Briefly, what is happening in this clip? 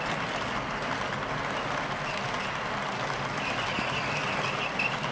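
HO-scale model freight train, a TOMIX EF510 electric locomotive hauling nine Katsumi Hoki 2500 hopper wagons, rolling past on the layout track: a steady rumble of wheels on rails with brief high squeaks now and then.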